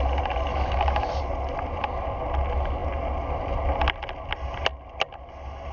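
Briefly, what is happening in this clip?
Steady rumble and rolling noise of a GoPro Hero3+ travelling quickly along an asphalt path, with scattered short clicks and rattles.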